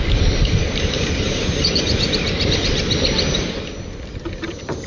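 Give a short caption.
Steady low rumble of a boat on the river.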